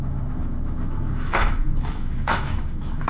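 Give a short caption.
Trading-card box and packs being handled and opened: scattered sharp taps, clicks and crinkles of cardboard and wrappers set down on a counter, over a steady low hum.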